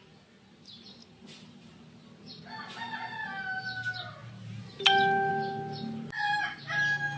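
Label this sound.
rooster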